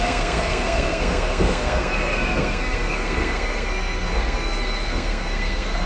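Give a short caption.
Hong Kong double-decker electric tram running along its street rails, heard from on board: a steady rumble with a few knocks from the wheels on the track, and a thin high tone that slowly falls in pitch.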